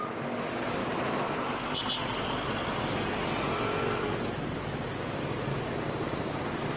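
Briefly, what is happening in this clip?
Busy road traffic close by: a bus, trucks and motorcycles drive past with engine and tyre noise. Motorcycle engines rise and fall in pitch as they pass, and a vehicle horn sounds briefly.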